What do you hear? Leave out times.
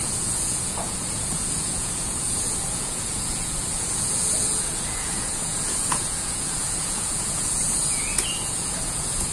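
Steady high-pitched insect chorus, slightly pulsing.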